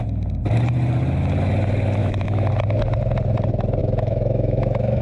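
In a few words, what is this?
pickup truck engine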